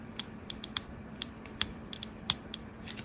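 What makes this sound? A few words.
pipe handling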